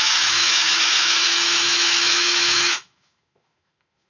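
Ryobi cordless drill running steadily at one speed, reaming out a hole that was drilled at a slight angle through a turnbuckle, then stopping abruptly about three seconds in.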